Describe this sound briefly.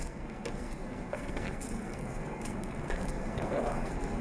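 Garlic cloves being peeled by hand, their papery skins crackling and scraping, with small clicks as peeled cloves drop into a plastic blender jar.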